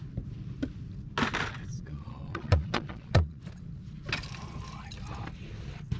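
Handling noise as a landing net is grabbed and swung out from a boat: clicks, knocks and rustling, with two heavy thumps about two and a half seconds in, over a steady low rumble.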